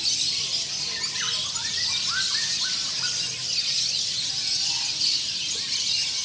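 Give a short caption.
Chorus of many caged songbirds of mixed species singing and chirping at once: a dense, unbroken high twittering with scattered clearer whistled notes rising and falling beneath it.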